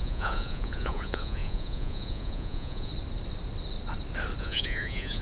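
Crickets trilling as a steady chorus in two continuous high-pitched tones, with a few faint brief sounds about half a second in and again near the end.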